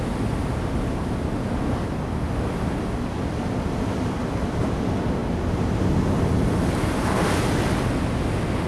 Gangzai, Manzhou Township - Beside the fishing port
Beside the fishing port, wind sound, Sound of the waves, Tetrapods
Zoom H2n MS+XY